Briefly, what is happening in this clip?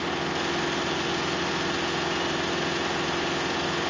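Tractor-driven PTO wood chipper running at a constant speed: the tractor engine and the spinning chipper give a steady drone with a fixed hum.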